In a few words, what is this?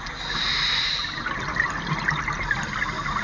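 scuba regulator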